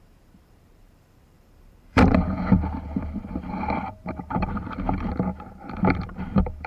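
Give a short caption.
Water sloshing and splashing with irregular knocks and rattles from handling.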